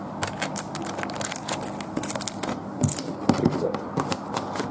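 Trading cards and foil card-pack wrappers being handled, rustling and crinkling in a string of irregular small crackles and taps.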